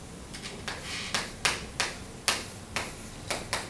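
Chalk tapping and scraping on a chalkboard while writing letters: an irregular run of about ten sharp taps, starting about a second in.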